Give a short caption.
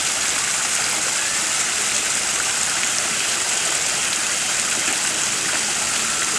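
Small creek waterfall splashing over rocks into a pool.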